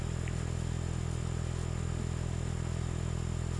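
Steady low hum with no distinct events.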